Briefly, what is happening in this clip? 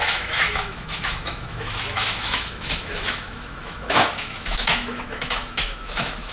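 Foil card-pack wrappers crinkling and being torn open while cards and packaging are handled: an irregular run of sharp crackles and rustles.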